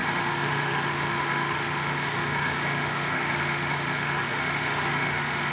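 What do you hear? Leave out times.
Steady running hum of a ThawRig's equipment: its Honda small engine together with the vacuum tank system, unchanging.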